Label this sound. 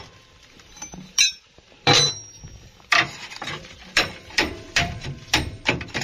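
metal tools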